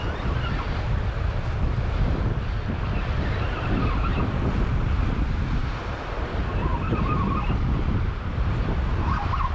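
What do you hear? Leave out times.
Strong wind buffeting the microphone over surf breaking on the beach, a steady low rumble.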